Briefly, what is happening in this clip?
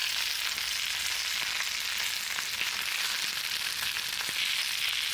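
Food frying in a hot pan: a steady, continuous sizzle.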